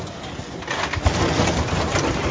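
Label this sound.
crimping machine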